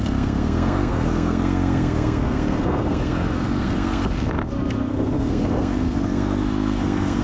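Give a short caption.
ATV engine heard from on board while riding, its pitch rising and falling as the throttle is worked.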